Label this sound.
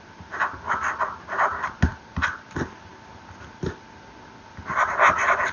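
pen writing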